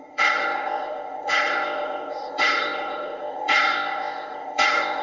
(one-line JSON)
{"title": "Costera de les Moreres, Bolulla, Alicante, Espagne - Bolulla - Province d'Alicante - Espagne - Messe de 11h", "date": "2022-07-17 11:00:00", "description": "Bolulla - Province d'Alicante - Espagne\nMesse de 11h\nPas de volée mais tintements simultanées\nZOOM F3 - AKG 451B", "latitude": "38.68", "longitude": "-0.11", "altitude": "217", "timezone": "Europe/Madrid"}